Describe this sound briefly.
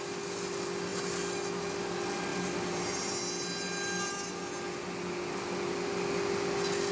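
Thermwood Cut Ready CNC router's spindle and bit cutting through a wood sheet panel: a steady hum with the rough noise of the cut, rising and falling a little as the head moves along the cut.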